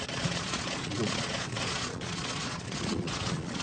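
Many press camera shutters clicking rapidly and overlapping, mixed with rustling and a faint murmur of voices in a crowded room.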